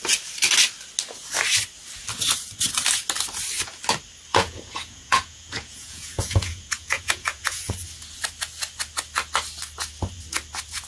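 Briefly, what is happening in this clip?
Paper being worked by hand: a small printed paper cutout crackling and rustling in the fingers, in a long run of quick crackles. There are a few soft knocks on the desk.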